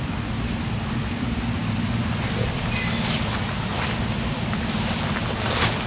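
Footsteps swishing through tall grass, a few brushing strides, while an insect keeps up one steady high-pitched trill that stops about five seconds in, over a low steady rumble.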